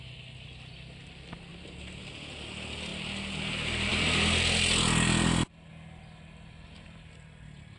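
A motor vehicle coming along the road, its engine and tyre noise growing steadily louder to a close pass, then cut off abruptly a little over five seconds in. A quieter steady outdoor background follows.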